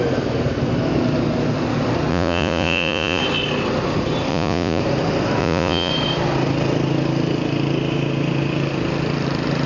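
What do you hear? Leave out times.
Motorcycle engine running steadily on the move, with wind and road noise. A few short high-pitched tones come and go over it.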